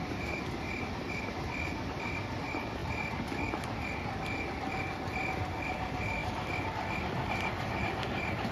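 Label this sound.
model train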